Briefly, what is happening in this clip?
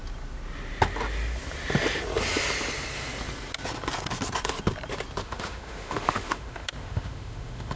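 Cardboard box being handled and turned over, with rustling and scattered clicks and knocks of the card and flaps, over a low steady rumble.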